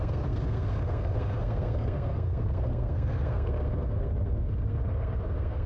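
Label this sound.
jet airliner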